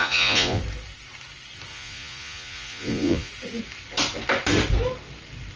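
Chicken frying in a pan with a faint sizzle. A metal spoon clinks just after the start, and about four seconds in two sharp clicks come from the gas stove's burner knob being turned.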